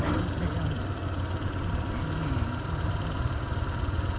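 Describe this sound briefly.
Motorbike engine running at low speed with a steady low rumble, its pitch shifting slightly a couple of times.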